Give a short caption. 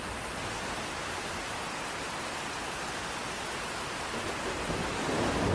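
Steady rain falling.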